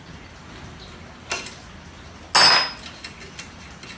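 Steel tube nut wrench and brake-line fitting clinking: a sharp click about one and a half seconds in, then a loud ringing metal clank, followed by light ticks.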